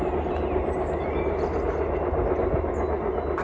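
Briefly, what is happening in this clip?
Steady rumble of a train running on the line.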